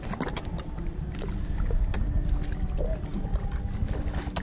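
Footsteps squelching and splashing through wet mud and shallow puddles, a quick run of irregular wet slaps and clicks over a low rumble of wind on the microphone.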